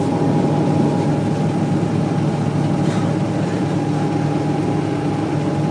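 City bus engine running steadily, a low drone with a steady humming tone above it and no revving, heard from inside the bus.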